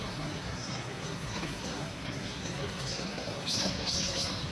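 Otters play-wrestling, giving a quick run of about four short, high-pitched chirps near the end, each sweeping down in pitch, over steady background noise.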